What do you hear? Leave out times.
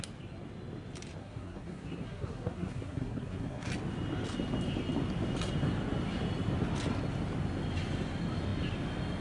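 Steady low rumble of outdoor ambient noise, with a few sharp clicks scattered through it.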